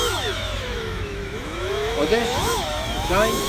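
FPV racing quadcopter's motors whining, the pitch sweeping up and down repeatedly as the throttle changes, over a low rumble.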